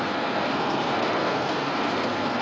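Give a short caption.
Roar of a tornado passing close by: a loud, steady rushing rumble that builds slightly.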